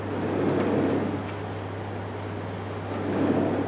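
Soft rustling and handling sounds from foliage stems being worked into a hanging flower arrangement, swelling twice, over a steady low hum.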